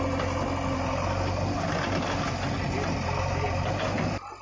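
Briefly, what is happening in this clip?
Diesel engines of a JCB 3DX backhoe loader and a Swaraj 744 FE tractor running while the backhoe loads sand.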